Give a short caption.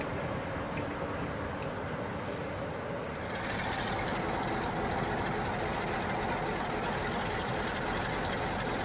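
Class 47 diesel-electric locomotive, a Sulzer V12, running steadily as it hauls a Pullman coach away, with occasional sharp wheel clicks over rail joints and points.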